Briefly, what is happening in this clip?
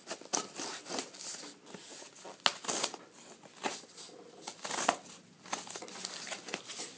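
Cardboard shipping box being handled and its flaps pulled open.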